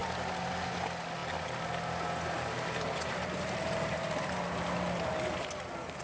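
Off-road vehicle engine running at a steady speed, with a faint wavering whine above it; the engine note eases off about five and a half seconds in.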